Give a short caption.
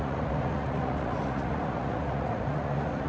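Outdoor city ambience picked up by a camcorder's built-in microphone: a steady rumble of traffic and wind noise on the mic.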